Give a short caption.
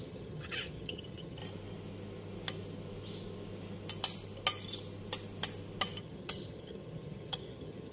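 Metal spoon clinking and scraping against ceramic dishware as food is scraped out of a bowl onto a plate.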